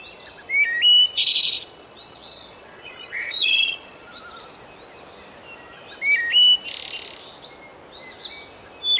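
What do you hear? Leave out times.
Several songbirds singing and chirping in a continuous chorus of short, repeated phrases, over a steady background hiss.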